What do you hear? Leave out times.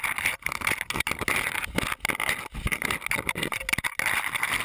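Ice cubes clattering and crunching in a plastic cooler as beer cans are pushed down among them.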